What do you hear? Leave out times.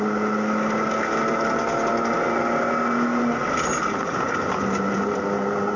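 Race car's inline-six engine and cabin noise at speed.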